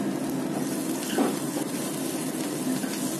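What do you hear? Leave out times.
Fried potatoes, onions and green chillies sizzling steadily in oil in a kadai while a spatula stirs and scrapes them.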